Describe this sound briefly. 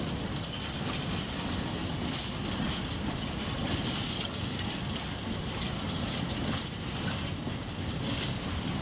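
Freight wagons of a long coal train rolling past close by: a steady rumble of steel wheels on rail with a clatter as they cross the rail joints.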